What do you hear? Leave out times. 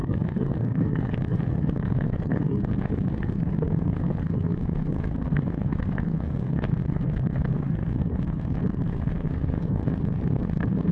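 Steady wind rush on a mountain bike's low-mounted camera microphone, mixed with the knobby front tyre rolling on asphalt as a constant low drone.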